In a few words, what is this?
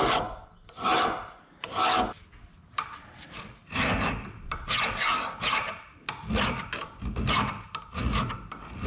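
hand file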